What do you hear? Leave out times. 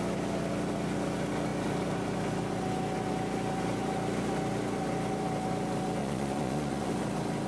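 John Deere Gator utility vehicle's engine running steadily while driving, its pitch drifting slightly up and down.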